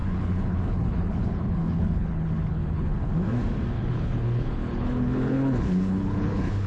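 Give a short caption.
Full-bolt-on BMW F80 M3's twin-turbo inline-six, heard from the cabin, running steadily.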